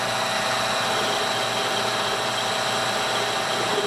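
Small metal lathe running steadily with a constant hum and whine while its cutting tool turns down an aluminium rod.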